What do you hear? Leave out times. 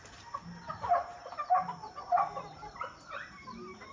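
Chickens clucking and roosters crowing, with scattered bird calls, over a steady high-pitched hiss.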